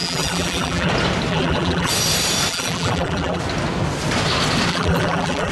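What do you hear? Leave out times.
Autorack freight cars rolling past, a steady rumble of steel wheels on rail.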